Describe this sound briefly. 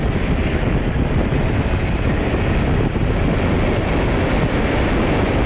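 Riding on a 50cc motorcycle, with wind buffeting the microphone.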